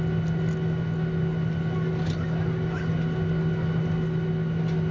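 Steady cabin noise of a jet airliner taxiing, with a constant low hum and even rushing noise from the engines and cabin air.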